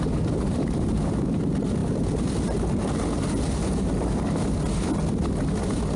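Twin outboard motors of a towboat running with a steady low drone while pulling a 41 ft yacht in tow.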